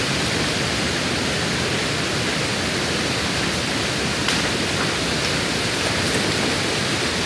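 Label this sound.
hiss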